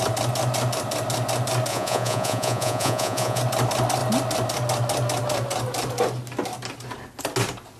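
Domestic electric sewing machine stitching steadily: a fast, even ticking of the needle over the motor's hum. It stops a little after five and a half seconds in, followed by a couple of sharp clicks.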